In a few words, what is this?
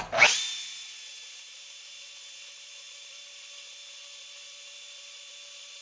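band saw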